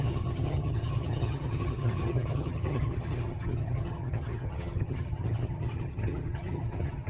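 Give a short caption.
Small steam locomotive running along its track, heard from its cab as a steady, loud low rumble through a phone microphone with poor sound.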